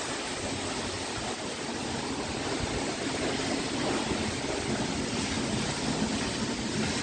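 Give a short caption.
High-pressure spray wand of a self-serve car wash hissing steadily as water jets against a car's body, over a steady low hum.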